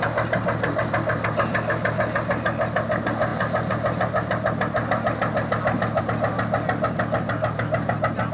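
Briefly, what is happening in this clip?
A 1954 Union two-cylinder semi-diesel (hot-bulb) engine in a wooden fishing cutter running under way with its steady, even knocking beat. The sound slowly fades as the boat moves away.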